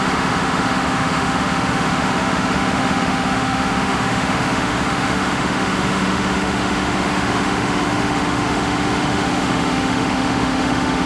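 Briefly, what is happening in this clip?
Hahn fire engine's engine running steadily while it drives the fire pump, drafting water and throwing a stream of water.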